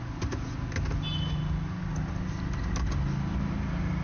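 A few scattered computer keyboard keystrokes over a steady low rumble.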